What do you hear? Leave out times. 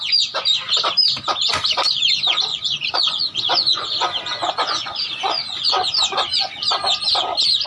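A flock of domestic chickens, native kampung and Siamese, calling without a break.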